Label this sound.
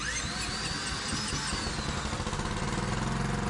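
small engine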